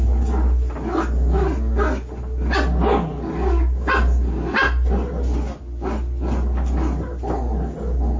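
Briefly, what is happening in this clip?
Young puppies play-fighting, giving many short, irregular barks, yips and growls.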